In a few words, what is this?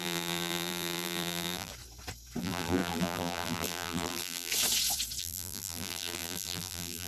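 pressure washer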